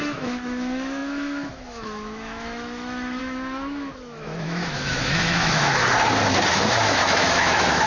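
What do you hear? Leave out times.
Rally cars at full attack, among them classic Ford Escort Mk2s: engines revving hard, the pitch climbing and dropping again and again through gear changes and lifts, over several passes. Tyres skid on a loose, gravelly corner.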